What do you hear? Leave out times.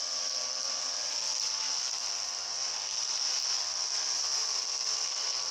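Brush cutter engine running at a steady high speed as it cuts grass, a loud buzzing whine whose pitch wavers a little now and then.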